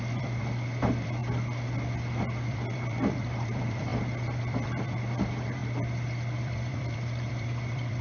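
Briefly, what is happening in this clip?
Maytag Commercial Technology front-load washer running with a load of plush toys: the drum turning with water sounds and a steady motor hum.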